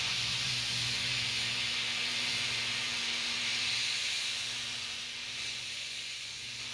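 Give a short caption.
YesWelder Firstess MP200 plasma cutter torch hissing steadily as its arc cuts through 3/16-inch diamond plate steel, with a low hum underneath.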